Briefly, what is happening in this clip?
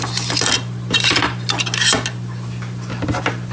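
Hands handling a small FPV quadcopter's wiring and connectors: scattered light clicks and rustles of plastic and wire.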